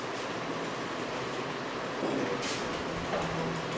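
Steady, fairly loud background hiss with a faint low hum, with two brief soft rustles a little after two seconds and a little after three seconds in.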